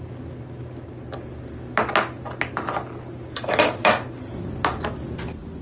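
Handmade glazed ceramic cups and plates being handled and set down on a hard tabletop, clinking and knocking a few times. There is a pair of clinks about one and a half seconds in, the loudest knocks around three and a half seconds in, and a last few near five seconds.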